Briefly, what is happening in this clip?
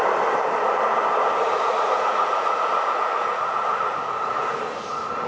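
Seibu 6000 series electric train pulling away: its motors give a whine of several tones rising steadily in pitch as it accelerates, with wheels clattering over rail joints as the cars pass.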